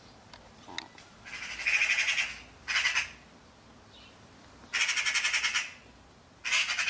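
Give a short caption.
Eurasian magpie chattering.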